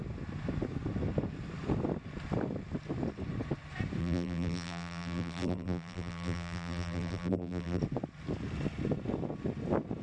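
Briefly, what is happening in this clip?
Case IH tractor running as it pulls a Claydon Hybrid seed drill through cultivated soil; a loud, uneven rumble with many short surges.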